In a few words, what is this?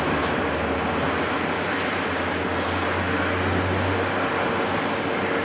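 vibrator truck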